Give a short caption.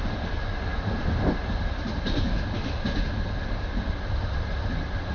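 Steady low rumble of an old compartment sleeping car on a moving passenger train, heard from inside the carriage. A few brief higher rattles come now and then, over a faint steady high tone.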